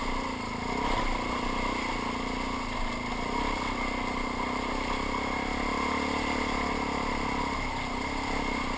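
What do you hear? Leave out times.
Suzuki DR-Z400 dual-sport motorcycle's single-cylinder four-stroke engine running under way along a rough dirt trail, its pitch fairly steady with small rises and dips in revs.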